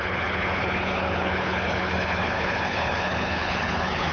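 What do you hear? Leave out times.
Steady background noise of distant road traffic with a faint low hum running through it.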